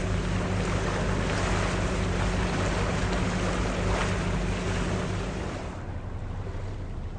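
Wind on the microphone and waves washing around a sailboat at sea, with a steady low hum under it that stops about five and a half seconds in.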